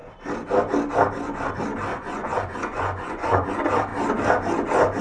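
Miniature brass hand plane pushed back and forth along the edge of a wooden board in quick short strokes, about two to three a second, each stroke a dry scrape of the blade shaving the wood. The blade is still unsharpened, as it came from the maker.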